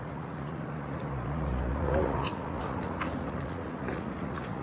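Close-up eating sounds: a person chewing and biting food, with scattered sharp wet mouth clicks, loudest about two seconds in and again near the end.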